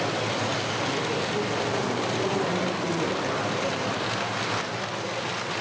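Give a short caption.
Several model trains running at once on the layout's metal track, wheels rattling and clattering in a steady rushing noise.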